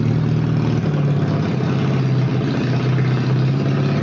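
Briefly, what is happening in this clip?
A 1958 Berkeley SE328's small two-stroke twin engine runs steadily as the car drives off.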